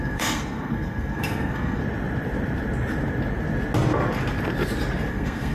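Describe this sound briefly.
Kitchenware being handled at a gas stove: three sharp knocks or clacks.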